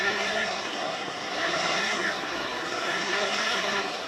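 Handheld electric blower running steadily, its whine gently swelling and easing about every second and a half.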